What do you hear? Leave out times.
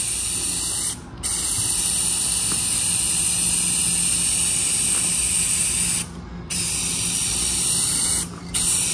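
Aerosol spray-paint can hissing as gloss black paint goes on in passes.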